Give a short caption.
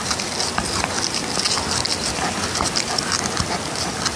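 Shiba Inu–Schipperke mix puppy chewing a tennis ball: irregular soft clicks of teeth on the ball, a couple of them sharper.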